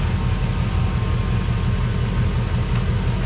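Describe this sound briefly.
Vehicle engine idling with a steady low rumble.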